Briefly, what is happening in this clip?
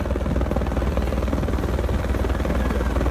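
Helicopter flying low overhead.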